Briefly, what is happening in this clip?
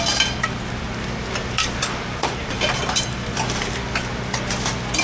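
Metal utensils clicking and clinking irregularly against a stainless-steel cup as sausage is cut into it, over a steady low hum.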